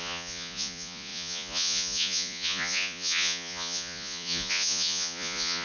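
Water spraying from a Lorenzetti electric shower head and splashing onto a man's head and body as he wets his hair and rubs his face, in uneven gushes and splatters.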